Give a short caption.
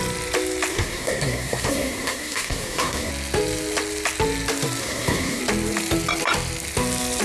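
Chicken pieces sizzling as they fry in ghee in a pan, stirred with a wooden spatula.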